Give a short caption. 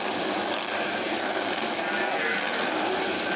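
Several dirt-track racing motorcycles' engines running together, a steady, loud mechanical noise with no break.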